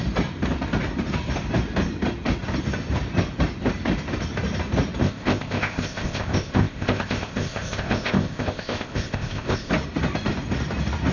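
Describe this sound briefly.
Union Pacific gravel train's open-top hopper cars rolling past close by, their steel wheels clicking steadily over the rail joints in a continuous clickety-clack.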